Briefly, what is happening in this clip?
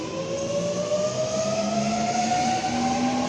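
Sydney Trains Millennium (M-set) electric train accelerating away from the platform: its traction motor whine rises steadily in pitch as it gathers speed, over a growing rumble of wheels on rail.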